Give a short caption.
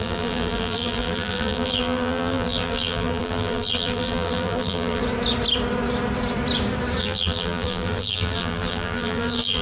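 Honeybees buzzing as they forage in oriental poppy flowers: a steady low hum. Frequent short high-pitched chirps sound over it and are the loudest events.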